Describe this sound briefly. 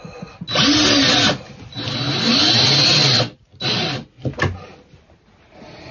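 Power drill running in several bursts.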